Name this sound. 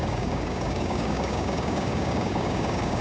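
truck engine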